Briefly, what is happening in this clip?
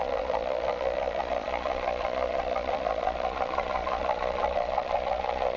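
A small truck's engine running steadily, with people's voices mixed in.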